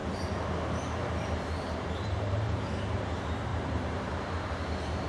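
Distant diesel locomotive running light engine, its engine giving a steady low hum as it approaches slowly.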